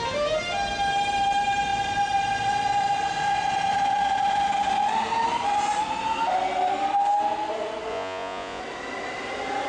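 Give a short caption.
Electric train pulling away, its inverter and traction motors whining: the tone climbs in quick steps to a steady high pitch, shifts pitch a couple of times.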